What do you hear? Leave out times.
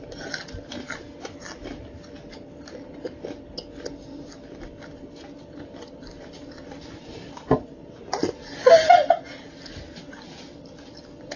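Two people chewing and crunching roasted peanuts, faint and close.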